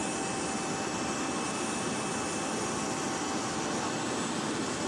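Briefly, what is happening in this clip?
Steady rushing whine of aircraft turbine noise on the apron, with several thin, high steady tones.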